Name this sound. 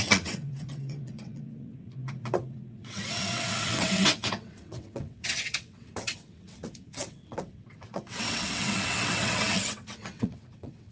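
cordless drill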